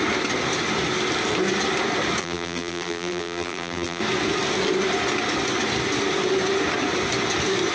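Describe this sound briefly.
High-speed eye drop filling, plugging and capping machine running: a steady mechanical clatter of its rotary turntable and heads, with a steady hum.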